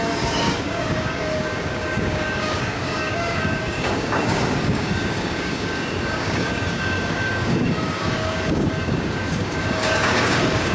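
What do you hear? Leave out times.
BNSF ribbon-rail train rolling slowly past: flatcars loaded with long steel rail strings clatter over the track, with squealing tones that come and go.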